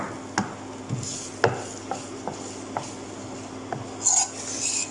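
Wooden spoon stirring and scraping through a milk-and-flour sauce in a frying pan, with irregular light knocks of the spoon against the pan.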